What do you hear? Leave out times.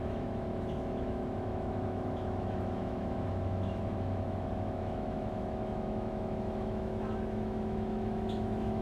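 Scania K280UB city bus heard from inside the passenger cabin while driving: the rear-mounted 9-litre five-cylinder diesel and driveline give a steady drone over tyre and road noise.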